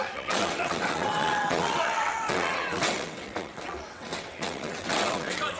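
Several sharp impacts from two wrestlers working in a pro wrestling ring, amid loud shouting from spectators close by.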